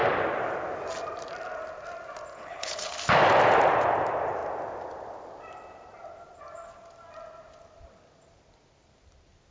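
Two gunshots, one right at the start and a second about three seconds in, each echoing and dying away over several seconds. Rabbit hounds bay on the chase around the shots, fading out about seven and a half seconds in.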